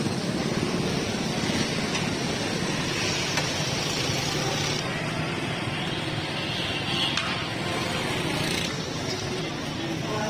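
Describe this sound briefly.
Busy street ambience: steady traffic noise and unintelligible background voices.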